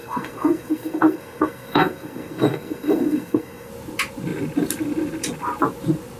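Paracord being worked through the holes of wooden nunchaku sections by hand and with needle-nose pliers: scattered small clicks and short rustles of handling, with one sharp click about one and a half seconds in.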